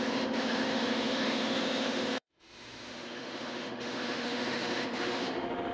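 Air-fed underbody spray gun blasting stone-guard deadener: a steady hiss of compressed air over a steady low hum. The sound cuts out briefly about a third of the way in, and the hiss stops about five and a half seconds in, leaving the hum.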